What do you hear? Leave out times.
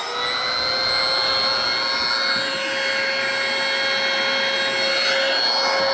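Electric chainsaw sharpener whining as its grinding stone works a chain tooth.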